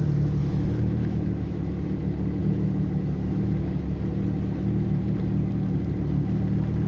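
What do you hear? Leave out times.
Jet ski engine running steadily, a constant hum with no change in speed.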